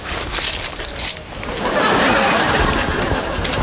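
A man biting into and chewing a raw hot pepper, with short crunches in the first second or so, then a louder breathy, rushing noise from about two seconds in.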